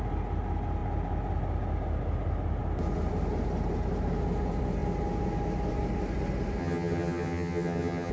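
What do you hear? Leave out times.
A large engine idling steadily.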